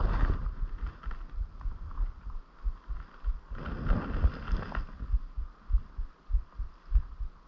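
Footsteps of someone walking with a body-worn camera, a steady run of low thuds a few times a second. Twice, gusts of wind buffet the microphone.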